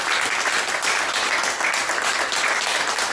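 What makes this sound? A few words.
applause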